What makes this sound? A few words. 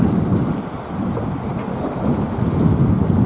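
wind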